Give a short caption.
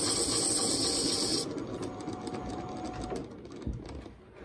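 Abrasive strip rubbed by hand through the twisted stem of an apple-burl goblet, a dry rubbing.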